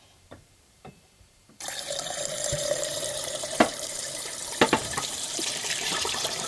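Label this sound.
water tap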